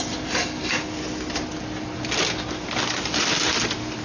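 Packing tape just peeled off a printer being handled and crumpled: a sharp click about a second in, then short crinkling rustles, the loudest and longest near the end.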